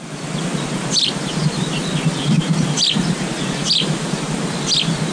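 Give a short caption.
Birdsong.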